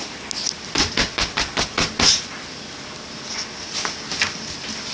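A quick run of sharp taps, about seven loud ones at roughly five a second lasting just over a second, then a few faint ticks.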